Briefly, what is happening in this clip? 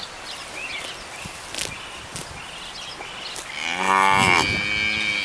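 British White cattle mooing.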